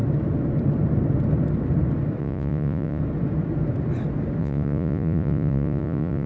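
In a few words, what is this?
car interior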